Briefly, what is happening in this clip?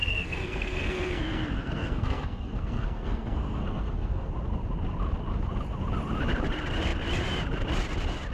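Car driving, heard from a camera on its roof: wind rushing over the microphone and road noise.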